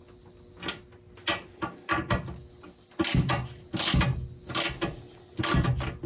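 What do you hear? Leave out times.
Irregular knocks and clanks of metal parts and tools being handled and fitted onto a bumper.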